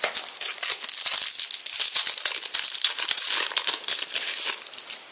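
Foil trading-card packet crinkling and crackling as it is handled in the hands. The crinkling stops about a second before the end.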